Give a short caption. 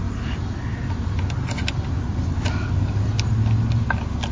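Hand screwdriver turning the top vent/level screw plug back into a boat sterndrive's lower unit after it has been filled with gear oil: a string of small metallic clicks and ticks.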